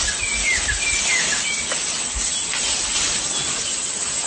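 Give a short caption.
Insects droning steadily at a high pitch, with short bird chirps scattered throughout.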